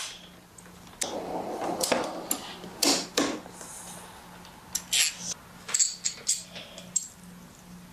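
Torque wrench and socket working a motorcycle's steering stem nut: scattered sharp metallic clicks and clinks with a few short scraping noises.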